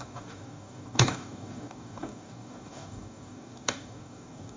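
A few small clicks and taps from handling a TFT screen circuit board and its wires on a desk, the sharpest about a second in and two fainter ones later.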